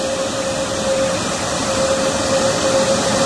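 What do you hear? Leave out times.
Airbus A340-600 jet engines running at idle: a steady rushing noise with a constant whine.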